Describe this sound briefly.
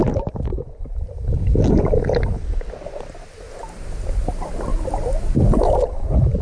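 Muffled river water sloshing and gurgling around a submerged action camera, in low, uneven rushes.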